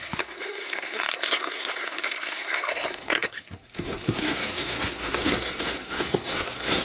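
Handling of packaging: paper rustling with a few sharp crackles at first, then from about three and a half seconds in, steady crinkling of the thin plastic bag wrapped around a new toaster as hands smooth and pull at it.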